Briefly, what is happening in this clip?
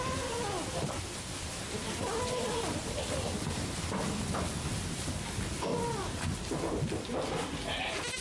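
A herd of goats, adults and kids, bleating in a pen: many separate and overlapping calls of different pitches.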